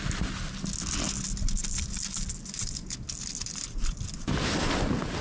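Crinkly rustling with many light clicks as a caught largemouth bass is handled out of a landing net, with jacket fabric brushing close to the microphone. A short swell of hissing noise follows about four and a half seconds in.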